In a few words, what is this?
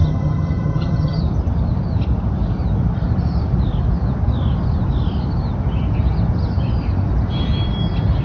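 crossing bell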